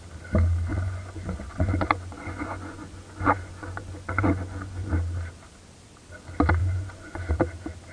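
Footsteps through dry leaf litter and undergrowth, with brush rustling and the dull knocks of a rifle-mounted camera being jostled, coming irregularly about once a second with a short lull near the end.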